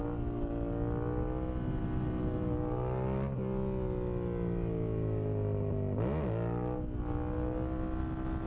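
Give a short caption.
Yamaha MT-07 parallel-twin with an aftermarket M4 exhaust, accelerating hard through the gears.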